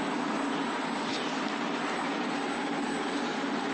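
Steady background hiss and low hum of room noise, with one faint click about a second in.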